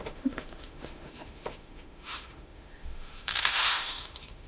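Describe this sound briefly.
Plastic cereal bag crinkling as it is handled inside the box.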